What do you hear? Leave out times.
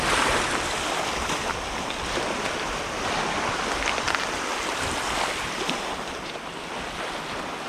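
Small lake waves washing onto the shore with wind buffeting the microphone.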